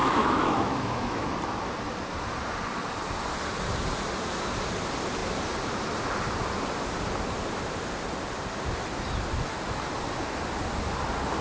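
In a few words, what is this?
wind and surf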